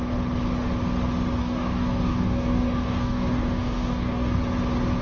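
Cessna 182's piston engine and propeller running steadily in the climb, heard from inside the cockpit as a constant hum over a steady rushing noise.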